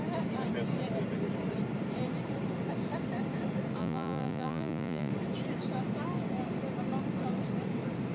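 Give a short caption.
Steady low rumble of airflow and engines inside the cabin of an Airbus A320 in descent, with a faint steady whine above it. Faint passenger voices are mixed in.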